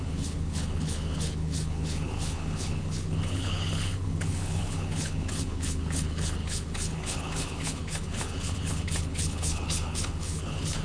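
Watercolor paintbrush stroking across paper in quick, short, scratchy strokes, a few each second.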